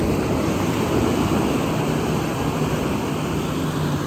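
Steady wash of sea waves on the beach, with a faint low hum underneath.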